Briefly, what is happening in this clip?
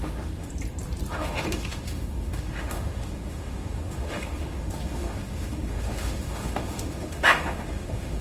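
Spatula stirring pieces of goat meat in the watery juices the meat has released in a pot: quiet wet sloshing with scattered light knocks.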